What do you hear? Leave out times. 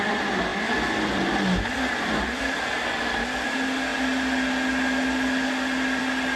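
Bullet-style personal blender running at full speed, chopping raw beets with eggs, oil and sugar into a batter.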